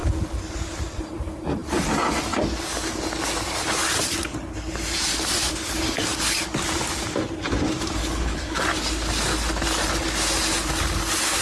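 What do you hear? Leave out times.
Hands opening a Volvo C30's plastic air-filter box and pulling out the pleated paper filter: scattered clicks, knocks and scraping of plastic and paper, over a faint steady hum.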